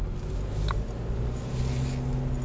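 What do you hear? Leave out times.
Four-wheel drive driving along a sand beach, heard from inside the cab.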